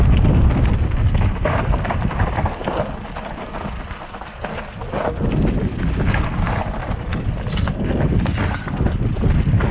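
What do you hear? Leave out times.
Mountain bike riding over a rocky trail: tyres knocking and crunching on rock and the bike rattling in many short knocks, with wind rumbling on the microphone.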